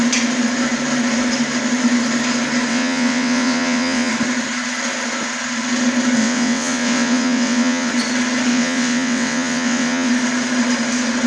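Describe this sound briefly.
Electric hoist motor running with a steady, strong hum as it lifts the inner liner out of a carbonization furnace.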